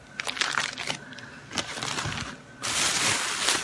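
Plastic grocery packaging crinkling as it is handled, with scattered crackles at first, then a louder continuous rustle of plastic from a little under three seconds in.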